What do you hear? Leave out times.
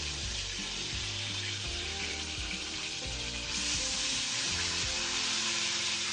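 Chicken pieces frying in hot oil in a wok.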